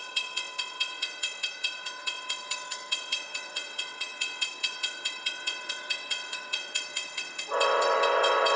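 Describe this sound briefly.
A rapid, steady crossing-bell ringing.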